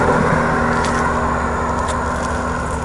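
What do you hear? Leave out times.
A car going past on the road, its tyre and engine noise fading steadily as it moves away.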